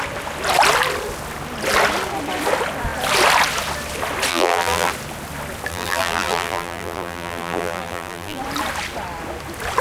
Duna River Beach ZOOM0001
vast, Nature, beach, shore, Peoples, water, Humans, waves, Wind, Spring, Ocean, River, sea, soundscape